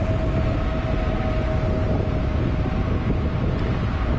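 Wind buffeting the camera's microphone while riding a bicycle, a loud steady rush weighted low. A thin steady whine sits under it and fades out about three seconds in.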